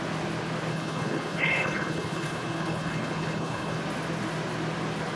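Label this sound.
cat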